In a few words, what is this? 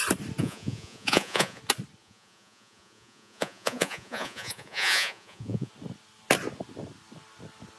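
tool on metal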